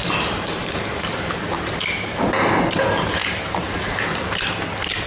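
Close-miked eating sounds: chewing and lip smacks as chicken curry and rice are eaten by hand, a run of many short wet clicks, with a louder noisy patch about two and a half seconds in.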